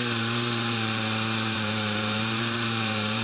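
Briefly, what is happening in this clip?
Two-stroke chainsaw in a homemade chainsaw mill, running steadily at high revs while ripping lengthwise through a log.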